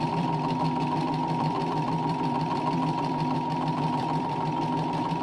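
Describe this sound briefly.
Domestic sewing machine stitching free-motion embroidery at speed.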